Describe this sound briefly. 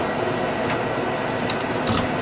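Steady background hum with a handful of sharp clicks and knocks from handling at an opened DVD rental kiosk.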